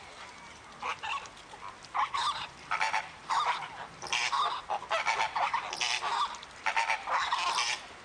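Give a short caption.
A flock of flamingos honking.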